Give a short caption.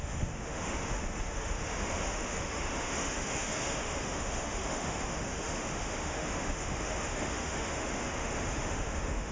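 Ocean surf breaking over shore rocks.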